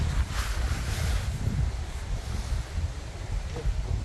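Wind rumbling on the microphone, with faint rustling and soft footsteps in the first second or so.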